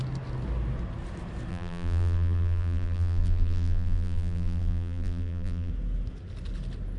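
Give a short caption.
Road traffic: motor vehicle engines running and passing in a steady low rumble.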